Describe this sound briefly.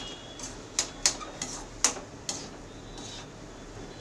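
Metal spatula scraping and clinking against an aluminium kadhai as chopped bitter gourd bhurji is stirred and fried, with sharp, irregular metal-on-metal clinks.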